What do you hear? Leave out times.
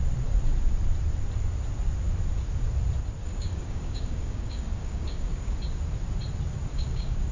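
Insects calling.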